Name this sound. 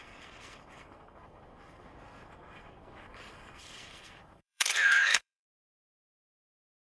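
wind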